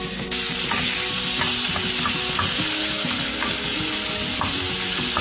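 Chopped bacon sizzling in a stainless steel frying pan, with light taps of a wooden spoon stirring it. The sizzle gets louder just under half a second in and cuts off just before the end.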